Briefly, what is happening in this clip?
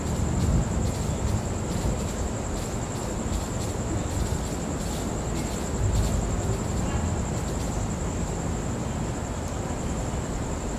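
Crickets trilling steadily and high.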